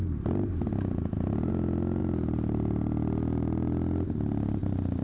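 Benelli TNT 300's parallel-twin engine running through an aftermarket SC Project exhaust as the motorcycle is ridden off at low speed. The engine note dips and rises with the throttle in the first half-second, then holds fairly steady with slow rises and falls.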